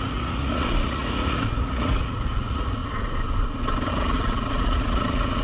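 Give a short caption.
Yamaha Raptor 700R sport ATV's single-cylinder four-stroke engine running under riding, revving up and down.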